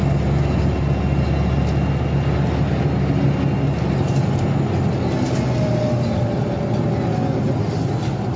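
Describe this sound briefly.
Scania OmniLink city bus heard from inside the passenger cabin while driving: a steady drone of engine and road noise, with a faint whine that rises and later falls in pitch.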